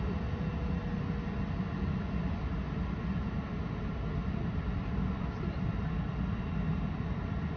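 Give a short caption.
Cabin noise of a Cessna Citation XLS business jet taxiing, heard from inside the cabin: its twin rear-mounted turbofans run at low taxi power, giving a steady low rumble with several steady whining tones above it.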